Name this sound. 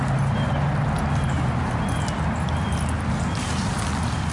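dog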